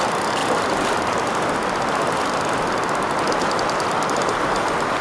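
Steady rush of river water flowing over rocky shallows.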